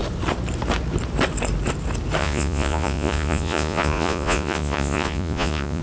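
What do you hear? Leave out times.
Biting and chewing a Marrybrown Mala-Tup spicy fried chicken drumstick.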